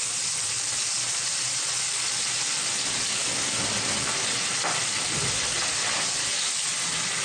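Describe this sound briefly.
Turmeric-coated hilsa steaks frying in hot mustard oil in a kadai.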